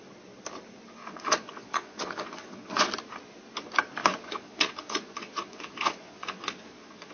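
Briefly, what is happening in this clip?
Fingers handling a model Class 86 electric locomotive on the track.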